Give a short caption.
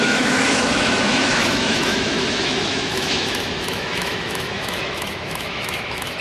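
Antonov An-124's four turbofan engines on landing approach, passing overhead: a steady jet rumble with whining tones that fall in pitch.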